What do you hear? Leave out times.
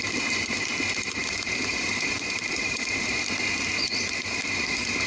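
Wood campfire of burning logs crackling and popping continuously, with a steady high-pitched drone underneath.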